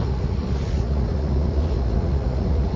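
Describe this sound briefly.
Caterpillar C13 ACERT diesel engine of a NABI 40-foot transit bus running steadily, heard from the rear seats inside the bus with its ZF Ecomat automatic transmission, a deep steady drone.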